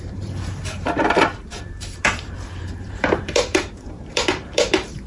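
A scatter of light, sharp clicks and taps of small hard objects being handled, about eight in the second half, over a faint steady hum.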